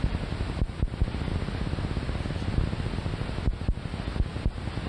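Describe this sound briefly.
Steady rushing hiss of flowing creek water, broken by irregular sharp knocks and splashes as a hooked largemouth bass is fought at the surface, lifted out and handled.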